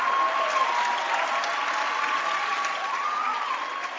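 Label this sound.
applause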